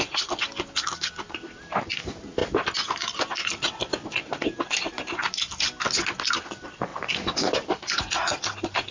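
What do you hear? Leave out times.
A person chewing small abalone cooked in red chili oil: wet smacking and clicking mouth sounds in irregular runs.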